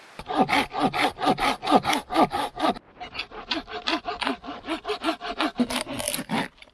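Hand saw cutting through wood in quick back-and-forth strokes: two runs of about three seconds each, then a couple of last strokes near the end.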